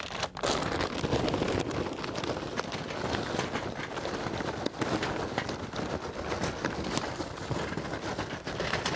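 Charcoal briquettes poured from a paper bag onto burning coals on the metal charcoal grid of a La Caja China roasting box: a continuous clatter of many small knocks that starts about half a second in and thins a little near the end.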